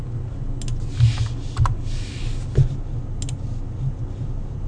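Computer mouse clicks: several separate sharp clicks, a couple of them in quick pairs, with two short soft rushes of noise in between.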